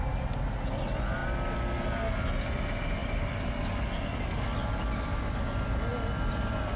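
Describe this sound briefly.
Steady whir of a radio-controlled model ferry's small electric drive and propellers under outdoor background noise.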